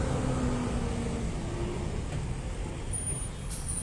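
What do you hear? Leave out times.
Congested road traffic: many engines running at crawling speed in a jam.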